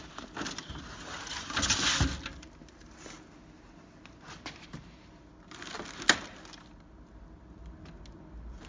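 A cardboard box and the loose metal aircraft panels inside it being handled and shifted: scraping and rustling about one and a half seconds in, a sharp click about six seconds in, the loudest sound, and a few small knocks near the end.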